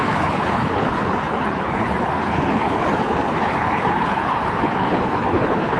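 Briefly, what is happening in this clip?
Steady noise of jet engines at taxi and road traffic at the edge of an airport.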